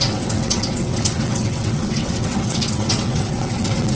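Tyent 7070 water ionizer pouring a steady stream of water from its flexible spout into a sink, splashing evenly, with a low steady hum underneath.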